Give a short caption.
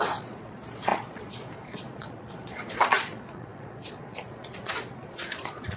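Supacaz bar tape being stretched and wrapped around road-bike drop handlebars: irregular short crackling and rustling as the sticky tape is pulled and pressed down.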